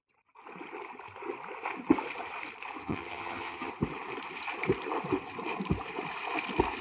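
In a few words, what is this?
swimming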